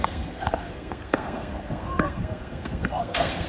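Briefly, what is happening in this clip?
Tennis balls being struck with rackets and bouncing on a hard court: a run of sharp knocks.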